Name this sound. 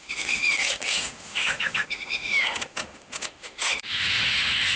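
birds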